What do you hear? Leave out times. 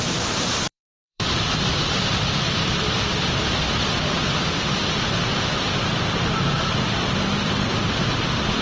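Heavy tropical downpour making a steady, loud hiss.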